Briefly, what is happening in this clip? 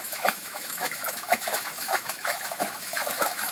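A dog wading through a shallow creek, its legs splashing and sloshing the water in uneven strokes, over the steady trickle of the stream.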